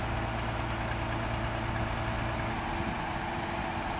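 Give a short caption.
The heavy engine of a 175 HP tracked winch rig running steadily under load while it pulls on the cable.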